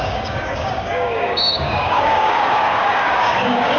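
A basketball being dribbled on a hardwood court, with short sneaker squeaks and the voices of players and crowd echoing in the gym. A brief high-pitched squeak comes about one and a half seconds in.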